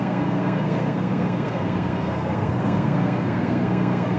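Passenger ferry's engine running steadily under way, a low even hum with a wash of water and wind noise over it.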